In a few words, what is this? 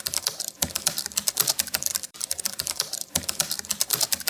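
keyboard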